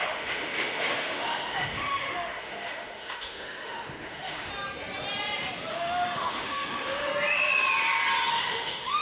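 Gymnasium ambience: scattered crowd and player voices, with a basketball bouncing on the hardwood floor as the free-throw shooter dribbles at the line. The voices grow louder near the end.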